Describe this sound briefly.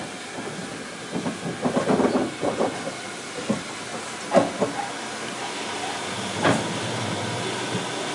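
Hunslet 0-6-0 saddle tank steam locomotive rolling slowly along the track, its wheels and motion clanking and knocking irregularly.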